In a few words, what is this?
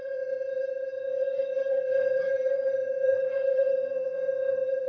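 conch shell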